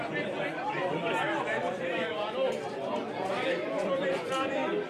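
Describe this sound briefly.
Several spectators chatting, their voices overlapping throughout.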